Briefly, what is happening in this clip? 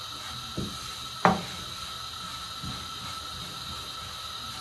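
Wooden spatula knocking and scraping against a nonstick frying pan while stirring dry desiccated coconut as it roasts.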